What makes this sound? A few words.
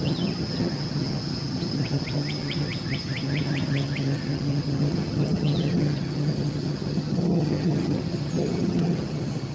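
thunderstorm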